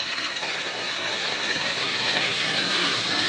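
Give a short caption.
Hornby 00-gauge model locomotives hauling a train of wagons round the track: a steady whirr of small electric motors with the fine clatter of wheels on rail, growing louder and fading again several times as the train passes close by.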